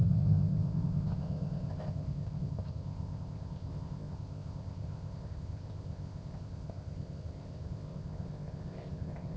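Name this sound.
motor vehicle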